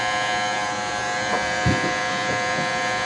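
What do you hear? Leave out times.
Electric hair clippers with the guard off, buzzing steadily as the bare blade edge trims the hair around the ear.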